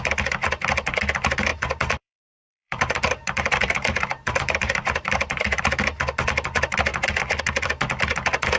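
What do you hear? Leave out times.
Fast typing on a computer keyboard, a quick run of keystroke clicks.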